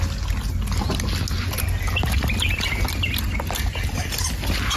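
Gray langurs feeding close by: faint scattered clicks and rustles, with a few short high calls in the middle, over a steady low rumble.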